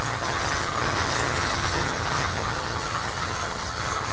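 Steel wheels of a freight train's double-stack container well cars rolling past on the rails, a steady, unbroken running noise.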